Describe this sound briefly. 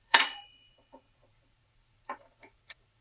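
Hand tools clinking and tapping against metal bandsaw parts during reassembly.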